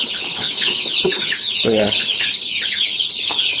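A flock of young kampung chicks peeping without pause. Many short, high-pitched calls, each falling in pitch, overlap one another.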